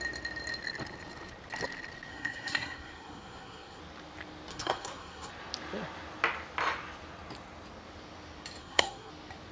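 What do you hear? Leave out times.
A long bar spoon stirring a cocktail in a glass mixing glass.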